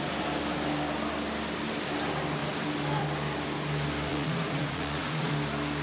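Steady rush of water along a dark boat ride's flume, with a continuous low hum underneath.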